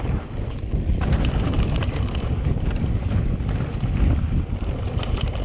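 Wind rushing over the microphone as a mountain bike rolls fast down a dirt trail. The tyres rumble on the ground and the bike rattles and clatters over roots and bumps.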